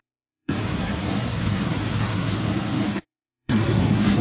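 A steady low engine hum with road-like noise, typical of a motor vehicle running nearby. It is broken twice by brief dead silences, and is louder and more droning after the second gap.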